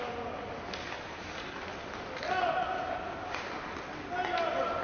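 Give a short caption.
Rink sound during a youth ice hockey game in a large hall: a low din with scattered knocks of sticks and puck on the ice.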